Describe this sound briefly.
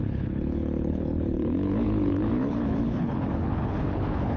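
Motocross dirt bike engine being ridden hard, its pitch climbing and dropping again and again with the throttle.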